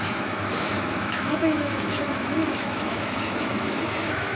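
Egg scramble of onion and tomato frying on a hot flat tawa griddle, a steady sizzle with a few light clicks scattered through it.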